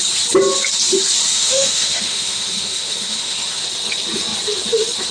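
Steady outdoor background hiss, with one short sharp sound a little over half a second in and a few faint brief noises after.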